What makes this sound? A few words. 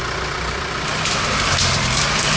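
car engine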